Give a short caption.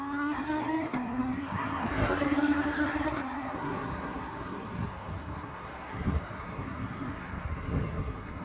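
Lamborghini Huracán Spyder's V10 accelerating past.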